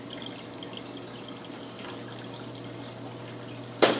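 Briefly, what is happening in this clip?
Aquarium water trickling and dripping over a steady low hum from the tank's equipment.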